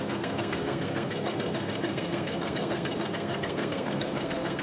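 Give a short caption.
Automatic 300x300 table napkin paper folding machine running, a steady rapid mechanical clatter of its rollers and folding mechanism.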